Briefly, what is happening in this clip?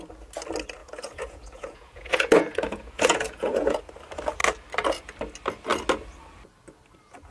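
Handling noise from electrical work: scattered sharp clicks, taps and clattery scrapes of a screwdriver on the terminal screws of a porcelain knife-switch cut-out and of the plastic enclosure and its parts being handled.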